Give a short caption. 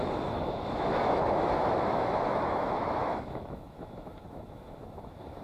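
Wind rushing over an action camera's microphone in paraglider flight.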